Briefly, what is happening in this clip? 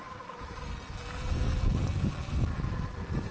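Sur-Ron Light Bee X electric dirt bike being ridden off-road.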